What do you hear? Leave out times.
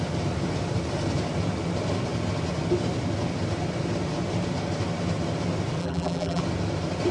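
Steady low rumbling background noise as cooked rice pulao is mixed in a metal pot.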